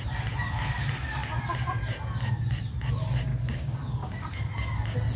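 Chickens clucking faintly over a steady low hum.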